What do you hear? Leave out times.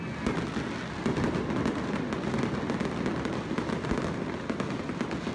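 Fireworks display going off without a break: a rapid run of sharp bangs and dense crackling from bursting aerial shells and spark fountains.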